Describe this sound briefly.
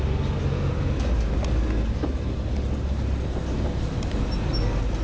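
City bus engine and drivetrain rumbling from inside the cabin as the bus pulls away from a traffic light and turns, with a few sharp rattles from the bus body.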